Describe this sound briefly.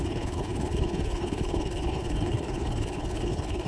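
A steady, unchanging mechanical hum with a low rumble beneath it, constant throughout.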